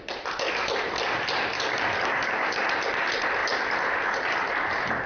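Audience applauding: a dense patter of many hands clapping that starts suddenly, holds steady, and dies away near the end.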